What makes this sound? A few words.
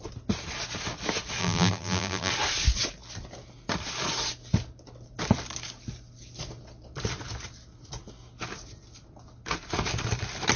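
packing peanuts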